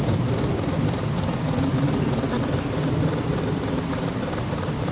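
Steady roar of fighter jets flying over, a deep rumble with a broad hiss above it, easing slightly over the few seconds.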